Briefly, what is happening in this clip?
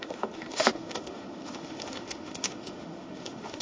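Pages of a paperback workbook flipped and handled on a desk.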